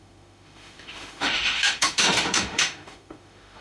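Plastic back cover of a 32-inch LG flat-screen TV being pulled off its metal chassis and set aside: a quick run of sharp clacks and knocks lasting about a second and a half, starting a little over a second in.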